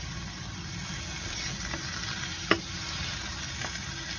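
Sausages sizzling in a frying pan as a wooden spatula turns them, with a few light scrapes and one sharp knock of the spatula on the pan a little past halfway.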